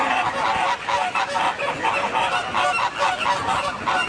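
A flock of flamingos honking, many calls overlapping in a dense, continuous chatter.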